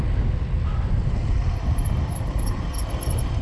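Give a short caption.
Wind buffeting the microphone of a camera on a moving road bike: a steady low rumble.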